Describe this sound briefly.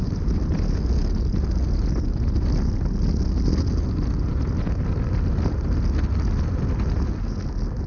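Steady rumbling wind noise on a bike-mounted action camera's microphone as the road bike rides at speed.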